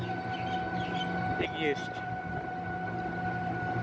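Ride noise from an open rickshaw-type vehicle: a low rumble under a steady high-pitched whine, with a brief voice about two seconds in.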